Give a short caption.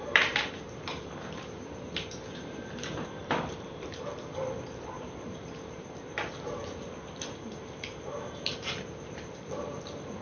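Eating by hand from stainless steel plates: irregular small clicks and scrapes of fingers and food against the steel, over a faint steady hum.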